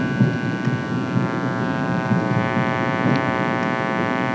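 A train standing at idle, giving off a steady hum made of many even tones over a low rumble.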